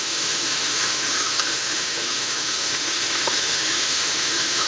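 Tilapia and yellow spice paste sizzling in hot oil in a frying pan, a steady frying hiss with a faint tick or two.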